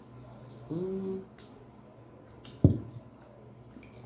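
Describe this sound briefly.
Close-up wet chewing and mouth sounds of people eating grilled sausage with their hands.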